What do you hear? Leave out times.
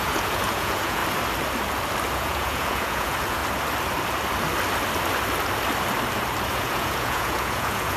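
Steady rush of a fast-flowing river.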